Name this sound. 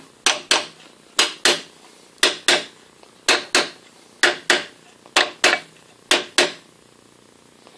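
mallet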